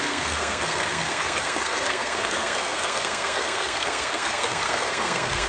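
Shallow creek water running and splashing steadily over rocks in small cascades.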